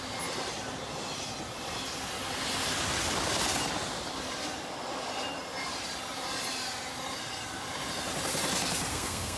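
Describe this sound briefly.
Double-stack container well cars of a freight train rolling past at speed. The wheels make a steady rumble and clatter on the rails that swells as each car goes by, with occasional high wheel squeal.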